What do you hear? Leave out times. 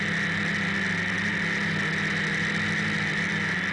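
Multirotor drone's electric motors and propellers running in flight, heard close up from the camera mounted on the drone: a steady, loud hum with a high buzz.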